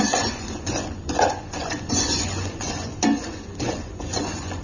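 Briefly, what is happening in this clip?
Metal spoon stirring and clinking against a stainless steel pot as jaggery pieces melt in a little water.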